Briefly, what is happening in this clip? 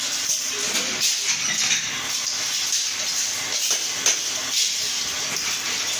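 Steady hiss of workshop machinery with a faint motor hum underneath, and frequent light clicks and taps of metal pieces being handled.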